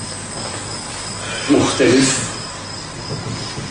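A cricket chirping steadily in the background as a faint, regularly pulsed high tone. About halfway through come two short, louder sounds close together.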